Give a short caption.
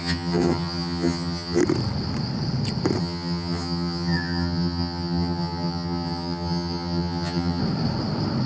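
Insects buzzing in a steady high-pitched drone in forest.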